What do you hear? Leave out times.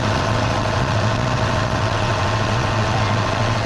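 Tractor engine idling.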